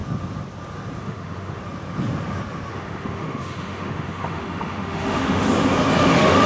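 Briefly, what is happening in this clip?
Double-stack intermodal container freight train approaching and passing.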